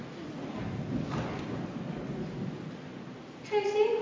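Low rumbling and shuffling of several performers' footsteps on a hollow wooden stage, with a few faint knocks. A voice starts speaking near the end.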